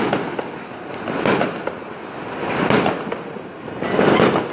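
Aerial fireworks bursting: four loud bangs about a second and a half apart, with fainter cracks and crackling between them.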